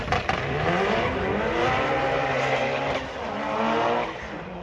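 Car engine revving hard on the track with tire squeal as the car slides: a quick run of sharp pops at the start, then the engine note climbs, holds and falls away near the end.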